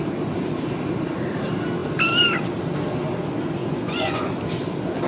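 Young Ragdoll kittens meowing: one loud, high meow about two seconds in, a fainter one about four seconds in and a short one near the end, over a steady low hum.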